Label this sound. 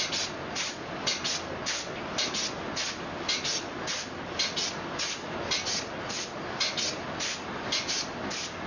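stamping machine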